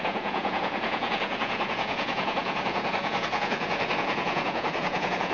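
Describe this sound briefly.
DR class 03.10 three-cylinder Pacific steam locomotive working a train under load, its three-cylinder exhaust sound growing steadily louder as it approaches.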